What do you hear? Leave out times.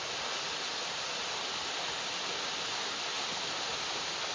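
Small waterfall splashing over rocks into a shallow pool: a steady rush of falling water.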